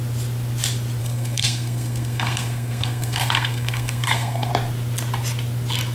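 Scattered small clicks and paper rustles as cardstock is handled and tape is pulled at on a plastic tape runner that is nearly used up, over a steady low hum.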